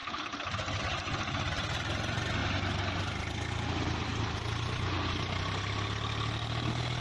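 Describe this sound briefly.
Swaraj tractor's diesel engine running steadily under load as its rear-mounted rotavator churns a flooded paddy field into mud, puddling it for rice transplanting.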